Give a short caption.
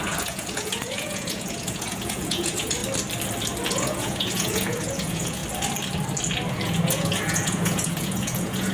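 Egg kuzhi paniyaram batter balls sizzling in hot oil in a paniyaram pan, a steady frying hiss thick with small crackles.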